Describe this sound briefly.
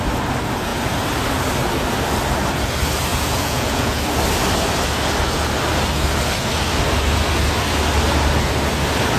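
Steady rushing hiss of a wet city street, with low wind rumble on the microphone.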